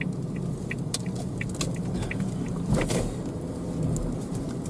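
Inside a slowly moving car: steady engine and road rumble, with the turn signal ticking about twice a second through the first half as the car turns into a car park, and a brief louder rush about three seconds in.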